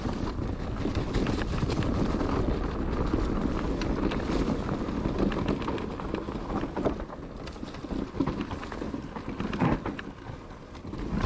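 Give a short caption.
Mountain bike running over a rough, stony trail: a steady clatter of tyres on rocks and gravel, with irregular knocks and rattles from the bike.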